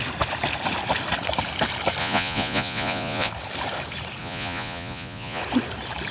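Shallow lake water splashing around a wading person and a paddling pug: a run of small splashes and drips, with one sharper splash about three and a half seconds in, then quieter lapping.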